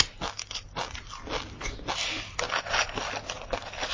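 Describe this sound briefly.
Close-miked chewing of a crunchy flaxseed and perilla seed mix.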